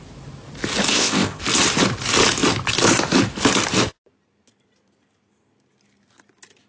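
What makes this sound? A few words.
slime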